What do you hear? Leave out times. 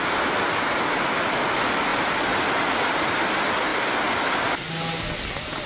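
Heavy rain pouring down, a loud steady rushing hiss.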